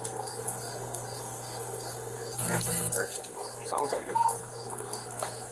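Cricket chirping steadily, short high pips about two and a half times a second, over a low steady hum. A brief rustle comes about two and a half seconds in, and a short burst of voice just after four seconds.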